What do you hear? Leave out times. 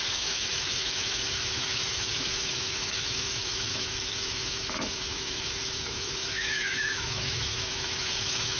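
Flour-coated tofu cubes deep-frying in hot oil: a steady sizzle as a wooden spatula stirs them.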